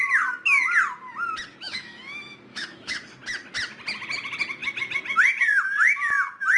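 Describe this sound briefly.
Birds chirping and squawking in quick, repeated gliding calls, in several busy spells with short pauses, with scattered crackling clicks from a wood fire.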